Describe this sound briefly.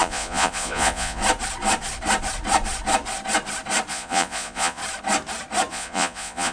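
Wooden-handled handsaw rip-cutting along a rough timber plank: a quick, even run of rasping back-and-forth strokes.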